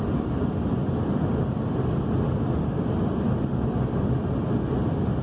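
Steady road and engine noise inside the cabin of a moving car, an even low rumble with no breaks.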